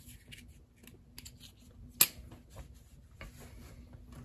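Small clicks and rustles of folding pocket knives being handled and moved about on a fabric mat, with one sharp click about two seconds in.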